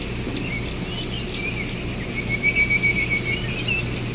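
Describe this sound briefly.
Early-morning bush ambience: a steady high-pitched insect drone.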